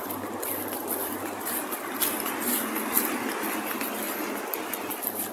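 Steady hiss of motorway traffic, with faint rustling of footsteps through grass and brush.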